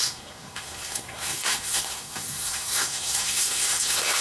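Sonny Angel blind-box packaging, a small cardboard box and its foil wrapper, handled and torn open by hand. Two sharp crackles come in the first second and a half, then steady crinkling from about three seconds in.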